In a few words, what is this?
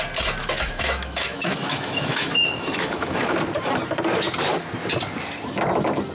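clinking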